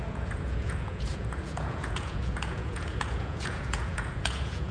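Table tennis rally: the celluloid-type ball clicking sharply off paddles and table in quick, irregular succession.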